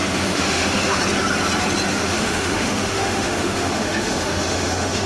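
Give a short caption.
Tractor-driven wheat thresher running at a steady speed: the Massey Ferguson 375 tractor's diesel engine holds a constant hum under the belt load, mixed with the steady noise of the spinning belts, pulleys and threshing drum.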